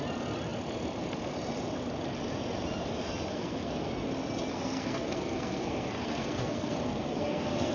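Steady low rumble of city traffic and street noise heard from a moving bicycle, growing slightly louder near the end.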